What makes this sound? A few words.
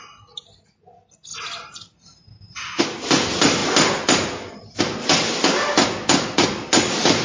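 hammer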